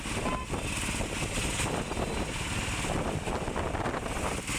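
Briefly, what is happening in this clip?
Steady engine and road noise of a moving vehicle, heard from on board, loud.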